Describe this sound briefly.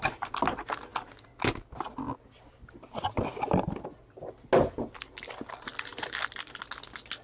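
A 2016 Donruss Signature trading-card box being opened and its wrapped pack handled: irregular crinkling of the plastic wrapper mixed with clicks and taps of cardboard.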